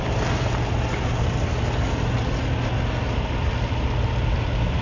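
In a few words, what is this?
reverse alarm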